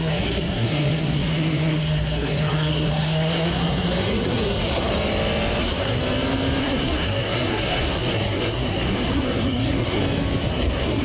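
2008 Kawasaki ZX-10R's inline-four engine under way on track, holding a steady note for a few seconds, then climbing in pitch as the bike accelerates and levelling off near the end. Heavy wind rush over the fairing-mounted camera.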